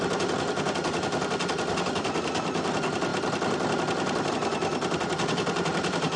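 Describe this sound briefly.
Brother PE800 single-needle embroidery machine stitching steadily at speed: a fast, even needle rattle over a faint motor whine.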